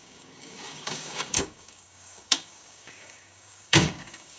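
A pull-out cabinet shelf sliding with a scraping rumble, then a sharp click, and a cabinet door shutting with a loud knock near the end.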